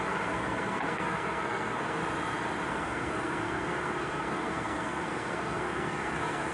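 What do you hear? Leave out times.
Komatsu PC130 excavator's diesel engine running steadily while the boom and arm move.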